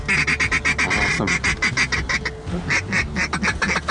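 Duck call blown in fast runs of quacks, with a short break about two and a half seconds in, calling to an incoming duck.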